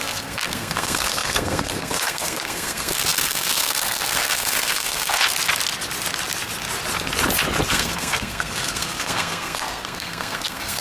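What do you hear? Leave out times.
Paper rustling and crinkling as it is handled, on and off.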